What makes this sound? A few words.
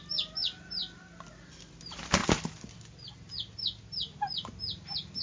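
bird chirping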